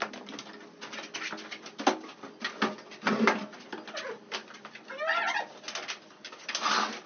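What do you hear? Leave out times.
Scraping.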